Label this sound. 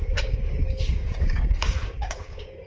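knife cutting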